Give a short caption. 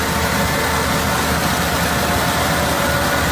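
Rice combine harvester running steadily as it cuts standing rice, its engine hum mixed with mechanical noise.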